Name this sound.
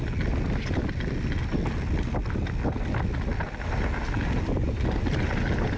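mountain bike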